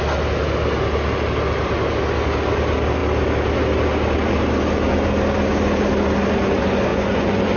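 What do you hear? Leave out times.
Bobcat T740 compact track loader's diesel engine running steadily at a constant speed.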